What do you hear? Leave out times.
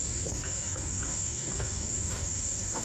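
Steady high-pitched chorus of insects, like crickets, with a few faint scattered light clicks and crunches over it.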